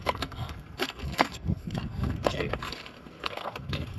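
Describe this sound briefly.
Small metal cook-kit items clinking and knocking together, with rustling, as a camping stove set and mug are taken out of a backpack. A steady low rumble of wind on the microphone lies under it.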